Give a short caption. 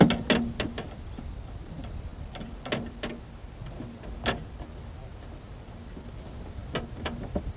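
Scattered knocks and clatter on a jon boat's deck and a plastic cooler as a landing net with a snakehead is handled and lifted into the cooler.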